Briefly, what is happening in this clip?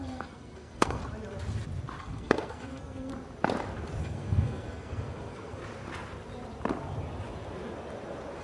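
Tennis rally on a clay court.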